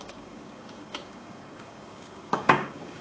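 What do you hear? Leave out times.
Small screwdriver turning a screw into a plastic laptop base cover, giving faint light ticks.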